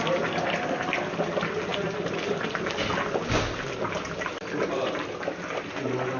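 Indistinct background voices over a steady hiss, with a few light clinks and taps.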